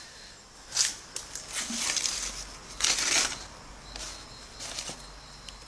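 A hand rummaging through old papers and debris in a drawer: dry rustling and scraping in several short bursts, the loudest about two and a half seconds in.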